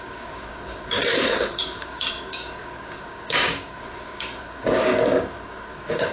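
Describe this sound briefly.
Metal cutlery clinking and clattering against a china plate and a metal baking tray.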